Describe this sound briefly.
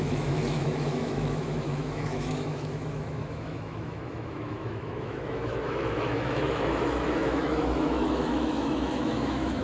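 A field of asphalt Modified race cars running their V8 engines hard around the oval.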